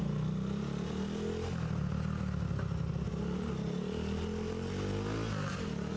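Motorcycle engine running under way, the revs climbing twice and dropping back each time, as with throttle and gear changes.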